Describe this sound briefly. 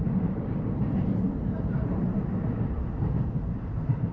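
Sotetsu commuter train heard from inside the passenger car while under way: steady wheel-on-rail running noise as the train speeds up, with irregular sharp clacks over rail joints.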